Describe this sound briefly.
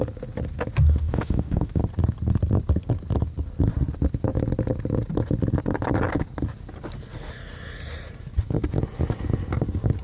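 A cutting board handled right against the microphone: quick runs of small taps and scrapes from fingers on its surface, with a deep, muffled rumble from the close handling. There are a few short pauses, and the last part is softer.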